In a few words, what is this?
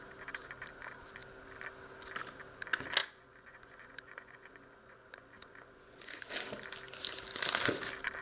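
plastic bag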